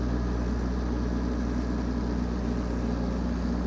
Sound effects > Vehicles
2025 06 28 Albi Pause guitare - Telescopic forklift carrying barriers - follow MKE600 vs NT5
Subject : Walking behind a telescopic fork life carrying barriers. Date YMD : 2025 June 28 Location : Albi Pratesgraussales 81000 Tarn Occitanie France. Hardware : Tascam FR-AV2 MKE600 on left channel, Rode NT5 on right channel. Weather : Sunny and very hot (38°c during the day) 40% humidity, little to no wind.
Outdoor, Tascam, France, june, forklift, motor, NT5, shotgun-mic, Occitanie, handler, barriers, 81000, Tarn, hypercadrioid, construction, MKE600, telescopic, FR-AV2, Rode, Sennheiser, pause-guitare, Albi, telescopic-handler, 2025